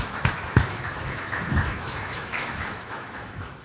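Congregation applauding, a dense patter of hand claps that dies away near the end.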